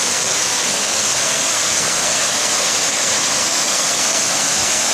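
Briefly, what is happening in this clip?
Small creek waterfall spilling over layered rock ledges: a steady rush of falling water.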